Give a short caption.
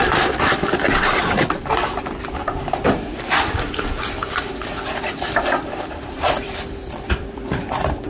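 Trading-card blaster box and its packs being handled and opened by hand, with plastic wrapper crinkling and a pack being torn open, in irregular rustles and crackles.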